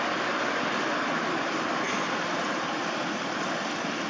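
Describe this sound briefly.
Steady rushing outdoor background noise.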